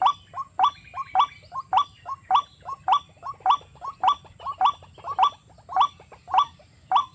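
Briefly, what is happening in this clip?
A rail calling.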